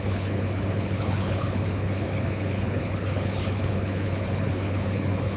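A steady low hum with an even background hiss that does not change.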